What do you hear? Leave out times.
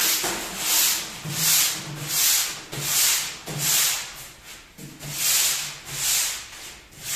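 Paper wallpaper roll rubbed back and forth over an unrolled sheet of wallpaper.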